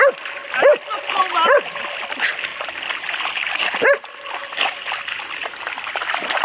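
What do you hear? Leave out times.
White spitz dogs barking in short, high, sharp barks, about a dozen in irregular bursts, some in quick pairs. Faint splashing of water runs underneath.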